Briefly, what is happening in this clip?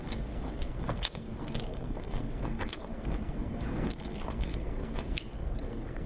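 Close-miked chewing and biting of dumplings: a run of wet mouth clicks and smacks.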